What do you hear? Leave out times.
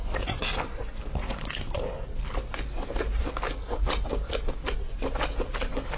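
Close-miked wet chewing and smacking of a mouthful of fried rice and noodles, with many sharp mouth clicks.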